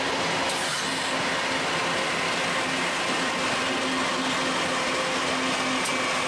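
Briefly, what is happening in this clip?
GE C44-9W diesel-electric locomotive running at speed under power: a steady engine drone with a few held tones that drift slowly in pitch, mixed with a constant rush of air from a car driving alongside.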